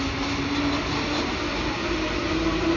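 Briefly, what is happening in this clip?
MP73 rubber-tyred Paris Métro train running.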